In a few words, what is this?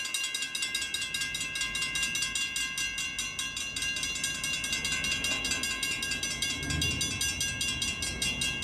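crossing bell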